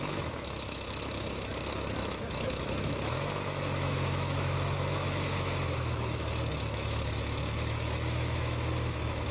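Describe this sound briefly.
Pitts aerobatic biplane's piston engine starting.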